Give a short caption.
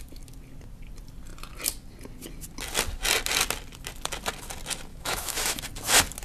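Chewing on a piece of pepperoni flatbread pizza, and hands tearing a piece off the flatbread: a run of short, irregular crackly and tearing noises.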